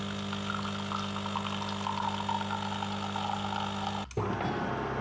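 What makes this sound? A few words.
coffee machine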